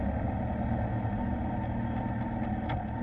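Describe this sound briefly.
Suzuki inline-four motorcycle engine running under way, its pitch gliding slowly as the revs change.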